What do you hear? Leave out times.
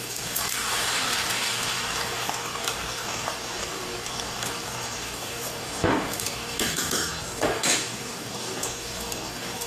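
Egg mixture sizzling in an oiled flat griddle pan.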